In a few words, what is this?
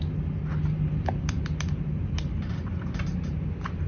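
device handling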